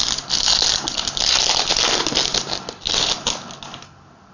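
Foil wrapper of a trading card pack crinkling as it is torn open by hand. It comes in several crackly bursts, loudest about two seconds in, and dies away near the end.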